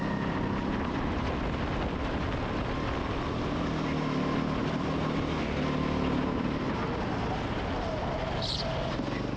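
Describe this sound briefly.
Go-kart engine heard close up from the driver's seat, its pitch rising and falling as the kart accelerates out of corners and lifts off into them.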